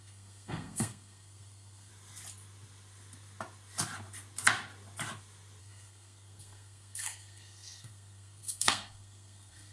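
Kitchen knife chopping broccoli on a plastic cutting board: irregular sharp knocks as the blade hits the board, sometimes in quick pairs, over a steady low hum.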